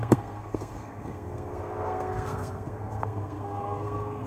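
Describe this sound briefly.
A distant engine running steadily.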